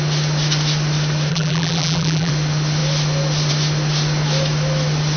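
A steady low hum, with faint soft strokes of a watercolour brush on paper.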